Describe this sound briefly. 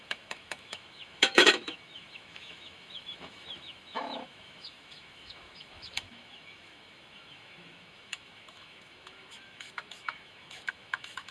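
An eggshell tapped quickly and repeatedly to crack it.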